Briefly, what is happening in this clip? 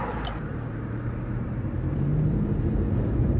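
Car interior noise: a steady low engine and road rumble.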